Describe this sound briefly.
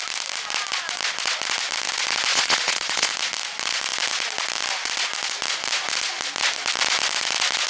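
Consumer ground fountain fireworks spraying sparks.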